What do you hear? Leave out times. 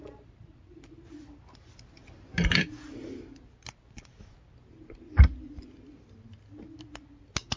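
Plastic LEGO Technic bricks clicking and knocking together as they are handled and fitted, in scattered short clicks and brief rustles.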